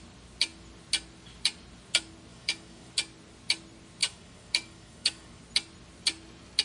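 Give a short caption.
Clock ticking.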